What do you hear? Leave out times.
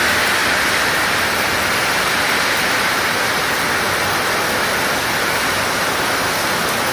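Heavy tropical rain falling in a steady, dense hiss.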